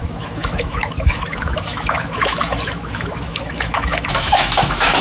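Dachshunds wading and paddling through shallow pool water: faint small splashes and trickling, getting busier near the end.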